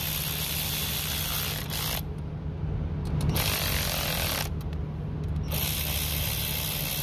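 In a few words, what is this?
ratchet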